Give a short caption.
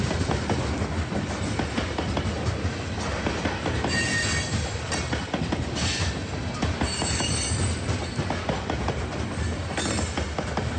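Loaded coal hopper cars of a freight train rolling past close by: a steady rumble with the clickety-clack of wheels over the rail joints.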